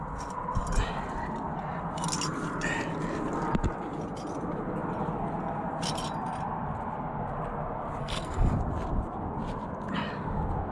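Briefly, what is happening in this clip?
A climber moving on granite, heard close to the body: scuffs and scrapes of hands and shoes on the rock and light clinks of climbing gear over a steady rushing background.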